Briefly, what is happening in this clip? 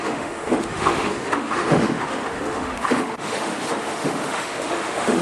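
Water lapping and splashing around a small rowed boat moving along the river, with irregular splashes from the oar strokes. Wind buffets the microphone.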